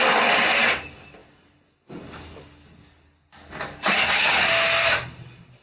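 Cordless drill-driver running in two short bursts of about a second each, the first at the start and the second about three and a half seconds in, backing out bolts on the motorcycle's bodywork. Each burst has a steady high motor whine.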